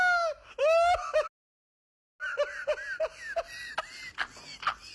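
High-pitched, squeaky voice: a long call that falls in pitch, then a shorter one that rises and falls. After a brief dead gap comes a run of short giggling chirps mixed with sharp clicks.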